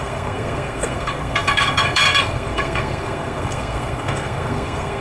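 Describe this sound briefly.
Fingers mixing rice with curry gravy on a plate.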